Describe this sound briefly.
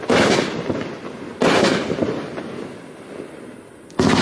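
Keep it Gangsta consumer firework cake firing aerial shots.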